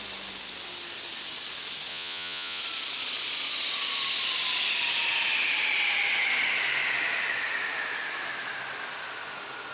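ALZRC Devil 420 electric RC helicopter spinning down: the motor and gear whine and the rotor blade noise slide steadily down in pitch, fading over the last few seconds as the head slows.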